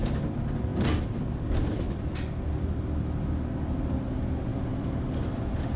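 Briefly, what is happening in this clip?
MAN Lion's City CNG city bus's natural-gas engine running as the bus pulls up a ramp, heard from inside the cab.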